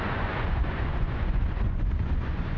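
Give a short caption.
Strong wind buffeting the microphone.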